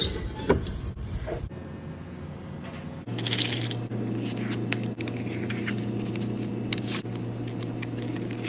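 Metal rivets jingling and clinking as a finger rakes through a compartment of a plastic organizer, a short burst about three seconds in. Before it there is noise from a leather machine, and after it soft handling sounds over a steady low hum.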